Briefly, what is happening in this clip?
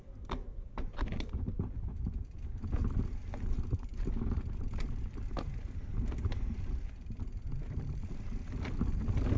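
Santa Cruz Blur cross-country mountain bike descending a rough dirt singletrack: a steady low rumble of tyres on dirt, with frequent clicks and knocks as the bike rattles over rocks and roots.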